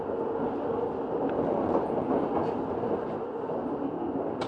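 An R2.2 tram running along street track: a steady rumble of wheels on rail, with a few sharp clicks as the wheels pass over the crossings and switches of a junction. The loudest click comes near the end.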